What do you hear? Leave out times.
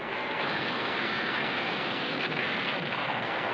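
A loud, continuous roar of battle noise on an old wartime film soundtrack.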